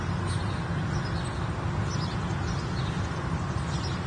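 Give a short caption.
Outdoor background noise: a steady low rumble, with short faint bird chirps scattered through it.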